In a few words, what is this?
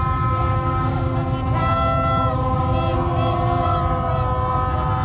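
horns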